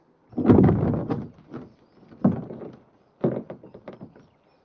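Kayak hull knocking and scraping as it is handled and lifted. The longest, loudest bump comes about half a second in, followed by two shorter knocks about a second apart and a few lighter taps.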